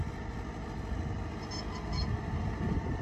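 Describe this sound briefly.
Heavy diesel construction machinery working, its engines running continuously and swelling and easing in loudness.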